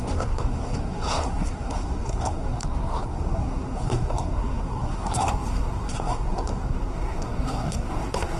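Cardboard box handled and its lid pushed shut: rustling and scraping of card with scattered small clicks, and two sharper knocks, about four seconds in and near the end.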